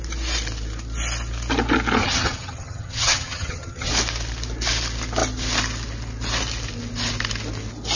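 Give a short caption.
Soft grass broom sweeping dry grass and leaf litter across a dirt yard.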